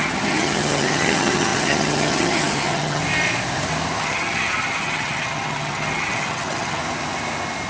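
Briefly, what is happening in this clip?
1989 Ford Ranger 4x4's engine pulling the truck up a steep dirt hill under load, its revs rising and falling.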